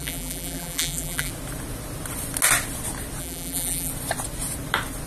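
A few light clicks and taps from a small hard-shell manicure kit case being handled, with one sharp snap about two and a half seconds in as the case is closed, and another click near the end.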